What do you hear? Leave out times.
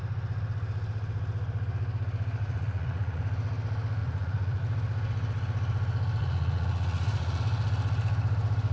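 Three diesel freight locomotives working hard at full throttle up a steep grade, a low, steady engine drone that grows steadily louder as they approach and peaks as the lead units pass.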